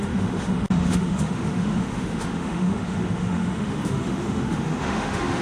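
Steady low mechanical rumble of a vehicle-like motor, with a few faint clicks; it cuts out for an instant about half a second in.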